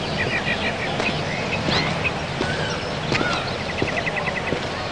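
Small birds chirping over a steady hiss of outdoor background noise, with two quick chirping trills, one early and one near the end, and a few soft clicks.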